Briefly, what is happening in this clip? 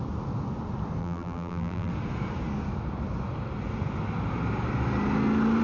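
1997 Pontiac Firebird Formula convertible's 5.7-litre LT1 V8 running as the car is driven at low speed.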